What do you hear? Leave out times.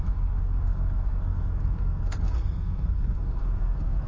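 Chevrolet S10 Blazer's 4.3-litre V6 heard from inside the cab while driving.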